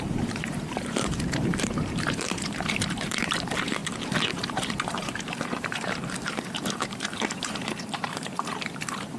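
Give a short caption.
A Doberman chewing and crunching a whole raw Cornish hen, with irregular sharp cracks as she bites through the bones amid wet chewing.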